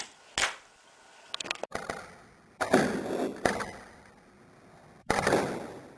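Tech Deck fingerboard on a wooden tabletop: several quick clacks as the board is flicked and flipped, then louder landings about two and a half and five seconds in, each followed by the wheels rolling out.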